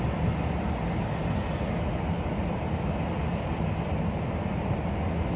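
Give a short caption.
Distant airliner on approach: a steady low jet rumble.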